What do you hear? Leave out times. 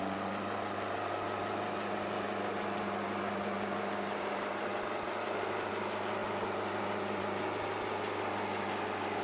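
Farm stock tractor engine under load, pulling a weight-transfer sled down a dirt track.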